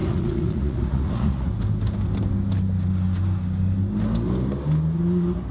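Ferrari 458 Spider's 4.5-litre V8 running through an Armytrix titanium exhaust with its valves open, heard from inside the cabin while driving. The steady engine note rises briefly, then drops in pitch about four and a half seconds in and begins to climb again.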